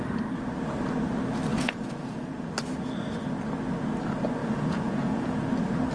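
A steady low machine hum, with a few short clicks.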